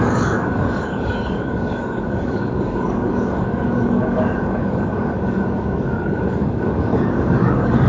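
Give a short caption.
Red-and-grey LHB passenger coaches of an express train rolling past, a continuous rumble of wheels on the rails. A few crow caws sound over it.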